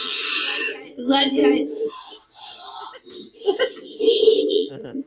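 Chopped, garbled fragments of voice-like sound and short bursts of hiss, breaking off every fraction of a second, from an ITC spirit-box style app used to seek spirit voices.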